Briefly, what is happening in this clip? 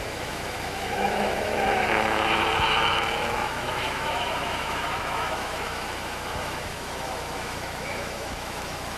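Racing car engines passing at speed on an old film soundtrack, three louder passes that swell and fall away, over a steady hiss and hum.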